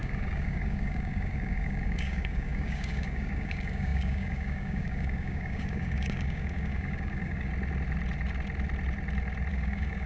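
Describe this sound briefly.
Piper PA-28 Cherokee's piston engine and propeller running steadily at low power while the aircraft taxis after landing, a constant low drone heard inside the cabin, with a few faint clicks.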